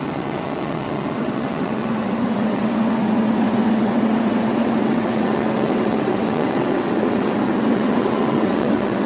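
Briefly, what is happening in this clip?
Fendt 939 tractor's six-cylinder diesel engine running under steady load while pulling a plough through the soil, with a constant low hum.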